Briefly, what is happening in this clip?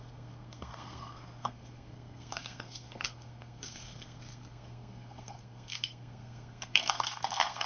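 Clear plastic bag crinkling and rustling as hands handle hard plastic toy accessories inside it, with scattered light clicks of plastic pieces.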